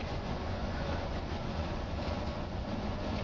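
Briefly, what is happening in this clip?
Steady rumble of a moving bus heard from inside the passenger cabin: engine and road noise, with scattered rattles and knocks from the cabin.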